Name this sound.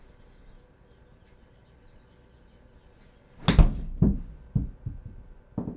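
golf shot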